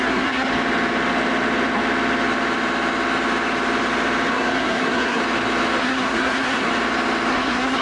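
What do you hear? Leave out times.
Hydrema MX14 mobile excavator's diesel engine idling steadily, an even drone made of several constant pitches.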